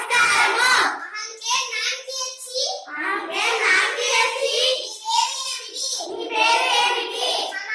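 Children's voices reciting phrases aloud, without a break.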